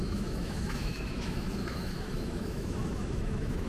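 Steady low rumble of city street ambience, with a few faint sounds about a second in.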